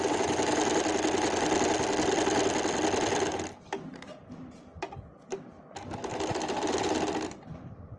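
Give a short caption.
Usha Stitch Magic automatic sewing machine sewing a dense zigzag embroidery stitch at its widest width and shortest length.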